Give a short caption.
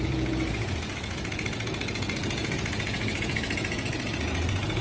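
Fishing boat's inboard engine running steadily.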